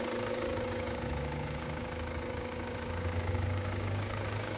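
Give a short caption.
A 2005 Ford Transit short-wheelbase van's diesel engine idling steadily.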